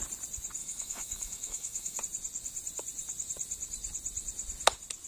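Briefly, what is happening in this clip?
Crickets trilling steadily at night in a high, fast-pulsing chirr.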